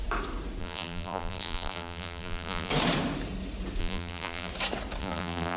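A questionnaire's papers rustling and a sliding metal pass-through tray being pushed through the cell wall, with scattered light clicks. A louder scraping rush near the end is the tray sliding through.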